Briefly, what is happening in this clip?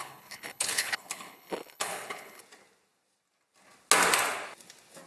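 Irregular clicks, taps and metal scrapes of a screwdriver working on an old fan heater's wiring: spade connectors being pried off their terminals and a screw worked in a ceramic terminal block. The sounds come in short clusters with brief silences between them.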